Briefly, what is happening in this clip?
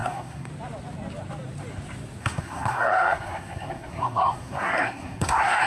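Volleyball being played.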